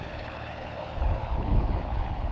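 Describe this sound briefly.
Steady drone of a distant propeller aircraft engine.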